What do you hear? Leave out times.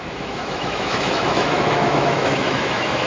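Freight train hauled by diesel locomotives 42107 and EL64 passing with empty ballast wagons.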